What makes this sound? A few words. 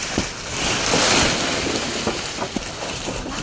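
farm animals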